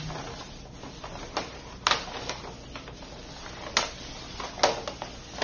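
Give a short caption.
Diamond painting canvas's protective cover sheet crackling as it is laid back over the canvas by hand, in sparse sharp crackles.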